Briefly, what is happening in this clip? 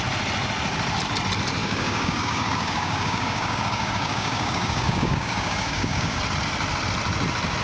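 Engines running steadily: a pickup truck and the motorised disinfectant sprayer it tows, spraying mist.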